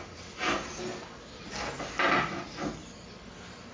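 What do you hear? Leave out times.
Metal knocks and scrapes as a steel hydraulic line and heavy round steel blocks are set down and shifted on a steel welding table. A few separate clanks.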